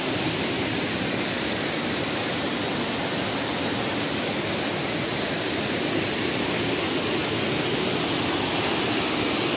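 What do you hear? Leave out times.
Waterfall cascading over boulders into a rock pool.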